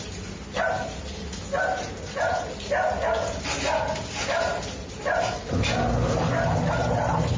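A dog barking repeatedly in the background, short barks roughly once a second. About five and a half seconds in, the top-load washing machine starts a steady low hum.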